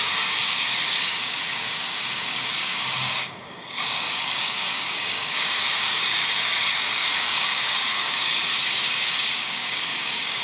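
Oxy-hydrogen gas-welding torch flame hissing steadily. It dips out briefly about three and a half seconds in, then comes back a little stronger while the valves are adjusted.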